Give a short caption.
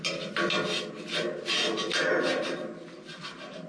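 Lever latch on a welded steel tailgate being worked by hand.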